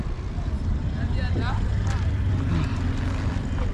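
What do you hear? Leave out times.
Wind rushing over the camera microphone on a moving recumbent e-trike, a steady low rumble with road noise underneath.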